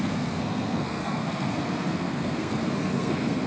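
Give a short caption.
Ocean surf.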